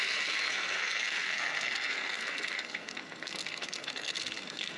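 Raw eggs frying in hot oil in a cast iron skillet: a loud, steady sizzle that breaks up about two and a half seconds in into crackling and spitting.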